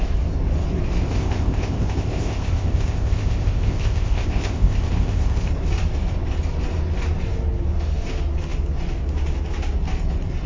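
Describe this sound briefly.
Tatra KT4D articulated tram running along the track, heard from inside the passenger compartment: a steady low rumble from the wheels and running gear, with many irregular clicks and knocks.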